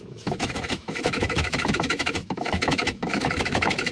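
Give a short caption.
Sanding along the edge of a wooden bench in three long stretches of rapid back-and-forth strokes, with short pauses between them.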